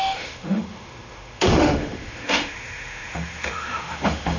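Train's sliding doors shutting with one loud thud about one and a half seconds in, just after a short buzzer tone at the start; a lighter click and a few small knocks follow, and a low steady hum sets in past halfway.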